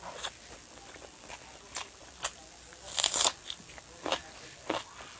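Close mouth sounds of a person chewing food, with irregular short crisp crunches; the loudest cluster of crunches comes about two and a half seconds in.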